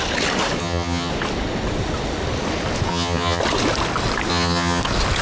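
Steady rush of creek water with wind buffeting the microphone, and a hooked steelhead splashing at the surface about three and a half seconds in as it is played toward the net. A low thud near the end.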